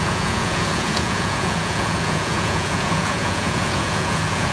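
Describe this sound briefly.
SMKY basket-type sugarcane harvester running steadily under load while its cutter works through standing cane, growing a little louder as it comes closer.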